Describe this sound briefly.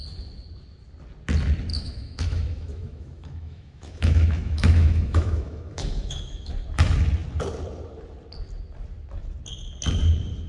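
Basketball bouncing on a hardwood gym floor in clusters of dribbles, ringing in a large hall, with short high-pitched sneaker squeaks on the floor between them.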